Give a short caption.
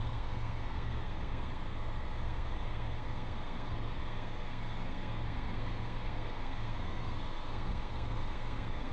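Robinson R22 helicopter in cruise flight, its piston engine and main rotor running steadily as heard in the cabin: a constant drone with an even low pulsing.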